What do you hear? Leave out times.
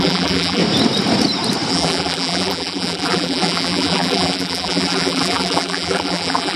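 Strong, gusty storm wind buffeting the microphone.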